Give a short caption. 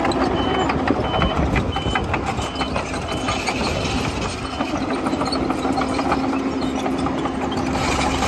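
Crawler bulldozer's diesel engine running steadily as it pushes and levels soil.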